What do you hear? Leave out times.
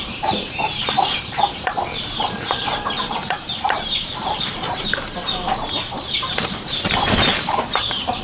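Kitchen knife cutting meat on a wooden chopping board in sharp taps, with chickens clucking and birds chirping over and over.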